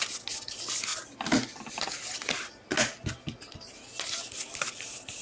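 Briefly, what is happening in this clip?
Baseball cards being flipped through by hand: card stock sliding and rustling against the stack, with a few sharp snaps as cards are moved across.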